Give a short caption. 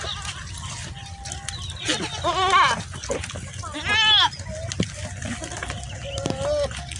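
A herd of goats bleating.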